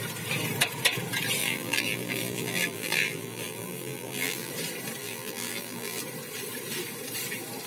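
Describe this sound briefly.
Fried rice and noodles sizzling in a large wok over high heat, with a metal spatula scraping and clanking against the wok at an irregular pace as the food is stir-fried.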